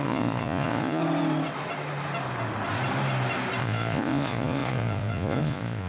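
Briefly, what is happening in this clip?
Rally car engines revving hard, rising and falling in pitch through gear changes.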